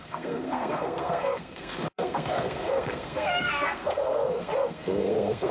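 Many overlapping animal yelps and whining calls, rising and falling in pitch, with a momentary dropout a little over one and a half seconds in.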